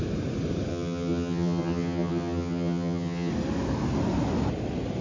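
Ocean surf washing up a flat sandy beach, a steady rushing noise, with wind rumbling on the microphone.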